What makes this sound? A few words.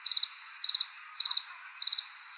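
cricket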